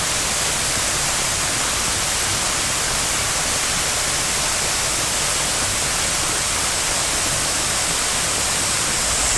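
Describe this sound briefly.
Rushing water of a waterfall and its stream: a steady, even hiss with no breaks, strongest in the high range.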